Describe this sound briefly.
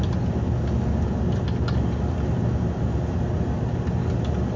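Steady low background hum with a few faint, scattered clicks.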